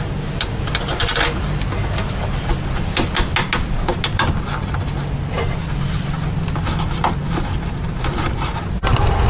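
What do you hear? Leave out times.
Hand-handling sounds of a Honda Goldwing GL1500's front fender bracket and chrome trim being fitted: scattered clicks and short scrapes.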